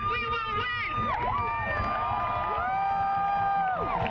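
Crowd of protesters cheering, with several voices holding long overlapping cries that rise in and fall away, after a short burst of rapid shouted voice in the first second.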